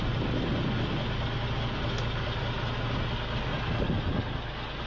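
A fishing boat's engine running steadily with a low, even drone.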